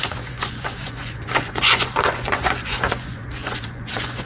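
Paper pages of a handmade junk journal being turned and handled, a run of short rustles that is loudest about two seconds in.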